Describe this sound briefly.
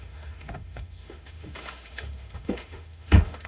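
Scattered light clicks and knocks over a low rumble.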